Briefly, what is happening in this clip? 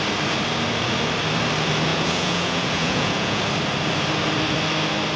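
Brazing torch burning with a steady hiss while a copper refrigerant line is brazed onto a replacement scroll compressor.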